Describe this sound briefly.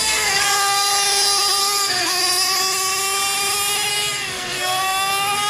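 Nitro .18 engine of a 1/4-scale radio-control ARX 540 motorcycle running at high revs.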